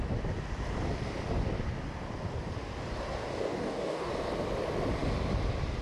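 Small sea waves breaking and washing up a pebble beach, with wind buffeting the microphone. A wave's wash swells louder about halfway through.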